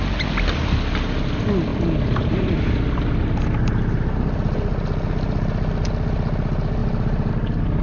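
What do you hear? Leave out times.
Suzuki 2.5 hp outboard motor on a kayak running at a steady pitch.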